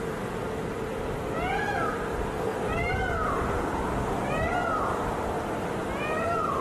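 Four mewing, cat-like calls, each rising then falling in pitch, repeated about a second and a half apart over faint outdoor hiss.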